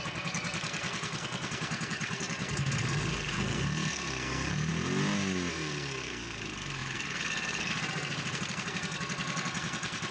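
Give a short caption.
2015 Tohatsu MFS6C 6 hp four-stroke outboard motor starting, revving up briefly and settling into a steady idle while it runs in a barrel of water.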